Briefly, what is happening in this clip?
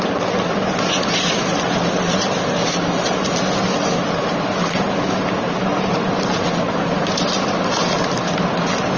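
Tissue paper and a plastic sheet handled on a tabletop: scattered rustles and light clicks over steady background noise.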